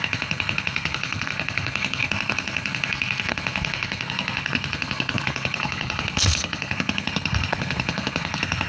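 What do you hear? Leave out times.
Insects chirring in a fast, steady, even pulse.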